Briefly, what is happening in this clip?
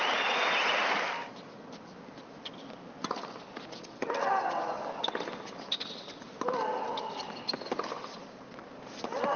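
Tennis ball bouncing and being struck by rackets in a rally.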